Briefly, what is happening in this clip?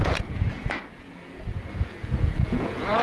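A screen door handled with several knocks and clatters.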